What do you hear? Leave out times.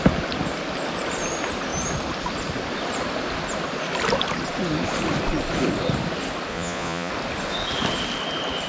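Small creek running over rocks in a shallow riffle, a steady rush of water.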